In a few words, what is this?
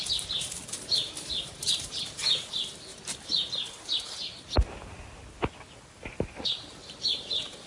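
bird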